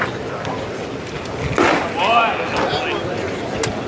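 A pitched baseball smacking into the catcher's mitt: one sharp, loud pop a little under two seconds in. A short voice call follows, and there is a faint click near the end.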